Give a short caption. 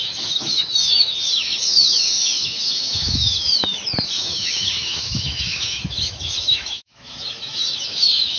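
Small cage birds twittering: a dense run of quick, high, downward-sliding chirps.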